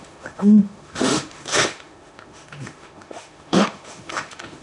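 Puppies snuffling, licking and nibbling at a man's face close to the microphone: wet mouth clicks and smacks, two loud breathy puffs, and a short low grunt about half a second in.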